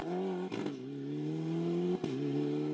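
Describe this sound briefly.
Ford Fiesta rally car's turbocharged four-cylinder engine pulling hard at high revs. It climbs in pitch and drops back at each gear change, with lifts and blips for corners. There are several short passes, each breaking off suddenly.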